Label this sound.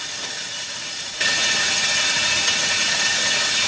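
tanker truck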